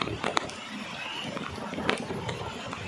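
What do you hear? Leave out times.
Footsteps and rustling on dry leaf litter and dirt on a steep trail.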